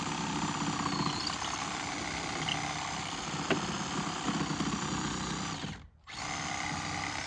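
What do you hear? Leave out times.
Milwaukee Sawzall reciprocating saw cutting through a fallen tree limb, the blade running steadily through the wood.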